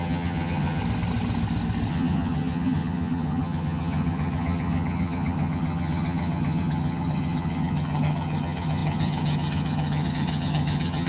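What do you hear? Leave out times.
Twin-turbocharged LSX V8 in a 1972 Camaro idling steadily.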